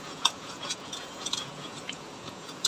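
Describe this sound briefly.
Irregular soft clicks and ticks as a hand presses ripe mango flesh against a stainless-steel mesh strainer sitting in a steel pot, forcing the pulp through.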